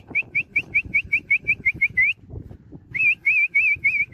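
A person's rapid repeated whistle calling sheepdogs: a fast string of short rising notes, about five a second, for some two and a half seconds. After a short break comes a second run of wavering notes.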